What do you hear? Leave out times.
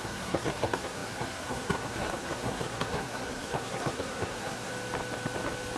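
Motorboat engine running steadily at towing speed, over the rush of water churning in its wake and wind buffeting the microphone.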